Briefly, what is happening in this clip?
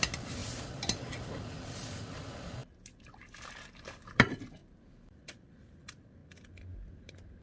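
Instant ramyeon being cooked in a pot on a gas stove: plastic seasoning packets tearing and crinkling in loud bursts over steady boiling.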